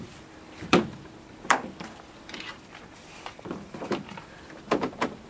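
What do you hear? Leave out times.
A series of sharp knocks and taps as a nylon cam strap is handled against a canoe hull and roof-rack bar.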